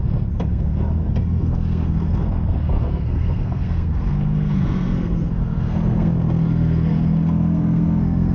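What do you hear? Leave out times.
Off-road vehicle engine running continuously, its pitch rising and falling again and again.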